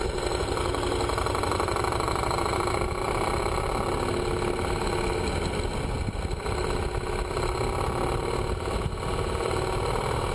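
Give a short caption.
Yamaha motorcycle's engine running steadily while riding, mixed with wind and road noise on a bike-mounted GoPro's microphone.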